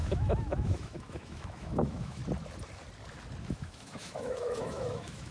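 Dogs playing rough together and vocalizing: a sharp, short dog sound about one and a half seconds in and a longer, wavering one near the end.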